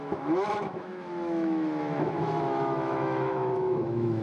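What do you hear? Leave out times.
Ferrari 430 Scuderia's 4.3-litre V8 accelerating hard.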